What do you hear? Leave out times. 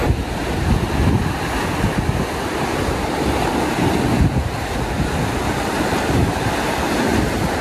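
Sea waves breaking and washing over a rocky shore, with wind buffeting the microphone in rumbling gusts.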